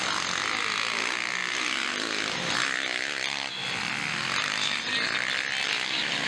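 Motocross bike engines racing, several bikes at once, revving up and down in pitch as the riders accelerate and shift gears.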